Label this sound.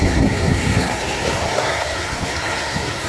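sea waves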